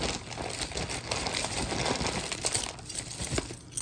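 Crinkling and rustling of packaging as a hand rummages through a box of mixed costume jewelry, with small light clicks of pieces being handled.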